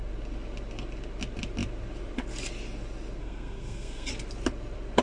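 Centre-console armrest lid of a 2010 Kia Forte SX being tapped and opened by hand: scattered small plastic clicks and taps, with a sharper click about four and a half seconds in, over a steady low hum.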